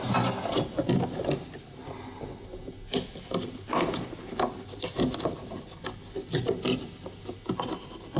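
Wiring connectors and cables being handled and pushed onto a tumble dryer heater's terminal block: scattered small clicks with soft rustling between them, the sharpest clicks about three and a half seconds in and near the end.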